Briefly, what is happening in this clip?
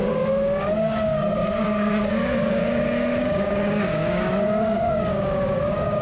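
FPV racing drone's electric motors and propellers whining close to the microphone, the pitch wavering slowly up and down as the throttle changes.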